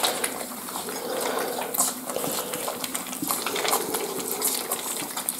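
Miniature schnauzer puppies eating dry kibble from a stainless steel bowl: faint crunching and small scattered clicks of kibble and teeth against the metal.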